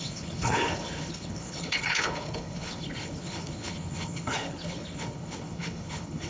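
Light handling sounds of a steel brake caliper bracket bolt, coated in anti-seize, being picked up and threaded by hand into the caliper bracket: three short clinks and scrapes, the loudest about two seconds in, over a low steady hum.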